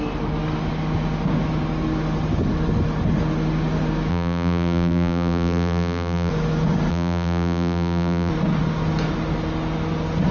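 Pontoon-mounted dredging excavator running steadily with a constant hum, with occasional knocks and clanks from its arm and grab as it works. A louder clatter comes near the end as the grab swings over the steel hopper barge.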